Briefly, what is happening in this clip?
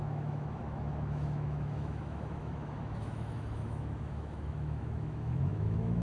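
City street traffic.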